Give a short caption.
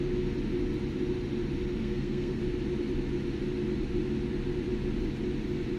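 Steady cabin rumble inside a Boeing 787 taxiing after landing: the engines at low thrust make an unbroken low drone with a few steady hum tones.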